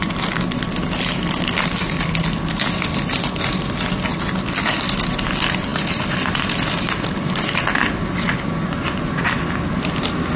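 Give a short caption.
Plastic packaging bags being crumpled and torn open by hand.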